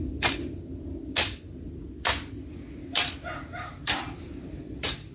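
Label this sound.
hoe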